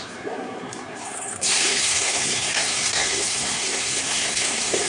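A portion of gram-flour batter with sliced onion and potato drops into hot oil about one and a half seconds in, and the oil sizzles steadily around it as it deep-fries, with a few pops.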